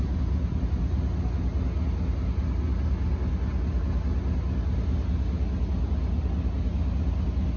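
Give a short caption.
Steady low drone of a passenger ferry's engines, heard aboard on the passenger deck.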